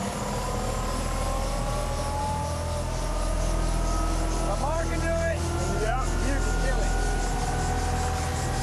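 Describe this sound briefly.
Helicopter heard from inside its open-door cabin.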